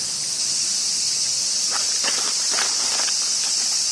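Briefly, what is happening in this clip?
A steady, high-pitched drone of cicadas, with the rustling and light clicks of a fabric backpack being handled and packed.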